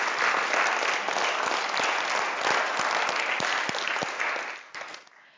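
Audience applauding, the clapping fading out about five seconds in.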